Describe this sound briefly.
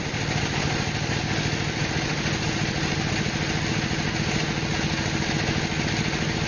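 Log band saw running steadily as its blade rips lengthwise through a teak log: a constant machine hum with the hiss of the blade in the wood, no breaks or changes.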